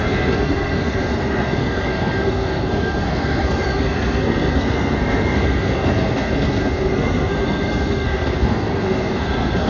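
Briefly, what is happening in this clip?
Freight train of autorack cars rolling steadily past a grade crossing: a continuous rumble and clatter of steel wheels on rail.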